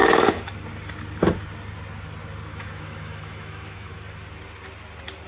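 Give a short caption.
Cordless drill-driver running in several short bursts as it drives screws in a vacuum cleaner's plastic housing.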